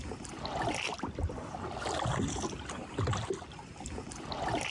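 Water lapping and splashing against the side of an inflatable dinghy as it is pushed through shallow water, rising in uneven surges about every second or so.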